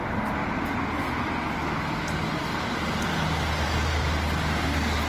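City street traffic: road vehicles running, with a low engine hum from a nearby vehicle growing louder in the second half.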